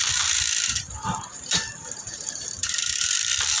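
Freehub of a bicycle's spinning rear wheel buzzing as a fast, steady ratchet clicking. It stops about a second in for nearly two seconds, with one sharp click in the pause, then starts again.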